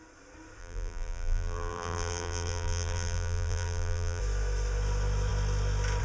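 Bench grinder running up to speed over the first two seconds, then running steadily while the steel threaded shaft of a cut-down drill is held against the wheel, grinding a flat onto the thread.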